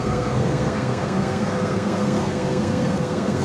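Interior of a BKM 32102 trolleybus under way: steady running and road noise with a constant electric whine from the drive.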